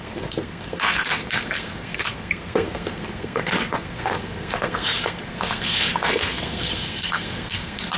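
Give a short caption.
Irregular soft crunches, clicks and rustles from young kittens moving and crunching about on a blanket.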